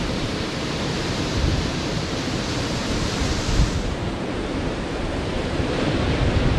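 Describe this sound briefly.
Ocean surf breaking and washing up a sand and rock beach, a continuous rushing.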